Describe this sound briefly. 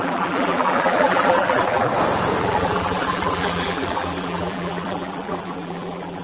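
A road vehicle passing.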